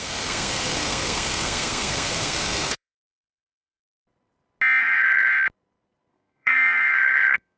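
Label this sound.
EAS alert tones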